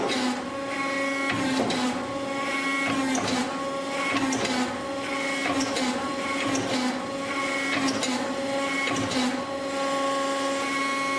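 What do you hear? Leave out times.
A gas forge's burner runs with a steady rushing noise.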